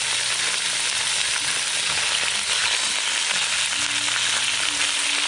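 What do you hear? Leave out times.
Snake meat sizzling in a large aluminium pot.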